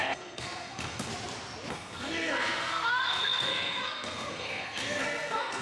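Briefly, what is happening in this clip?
Basketballs bouncing on a gym floor, with voices talking in the background of a large hall.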